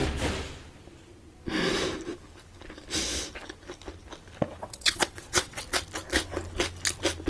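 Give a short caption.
Close-miked chewing and mouth sounds of a person eating rice and masala egg curry by hand: many small wet clicks and crunches.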